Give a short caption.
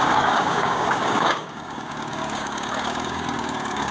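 An engine running steadily at idle.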